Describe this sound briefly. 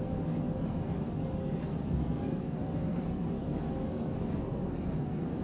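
Toronto streetcar running between stops, heard from inside the car: a steady rumble of the wheels on the rails with a faint steady motor whine.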